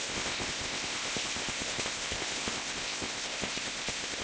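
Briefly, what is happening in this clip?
Heavy monsoon rain falling steadily on a flooded street, a dense even hiss.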